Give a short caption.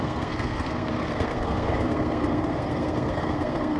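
Dirt bike engine running steadily at low revs as the bike crawls over rocky ground.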